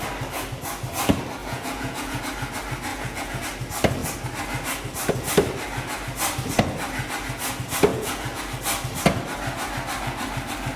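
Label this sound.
power hammer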